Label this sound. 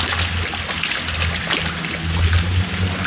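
water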